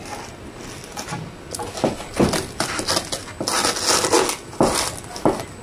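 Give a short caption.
A knife cutting through the crisp baked pastry crust of a pie on a metal baking tray: a run of irregular crackling, tearing strokes.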